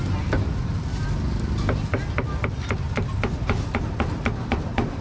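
Meat cleaver chopping glazed roast meat on a wooden chopping block: a quick, even run of chops, about four a second, starting about two seconds in.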